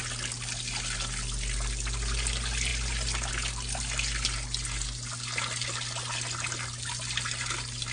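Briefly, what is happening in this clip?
Brastemp Vantage top-load washing machine taking in water: water running and splashing into the drum over a steady low hum.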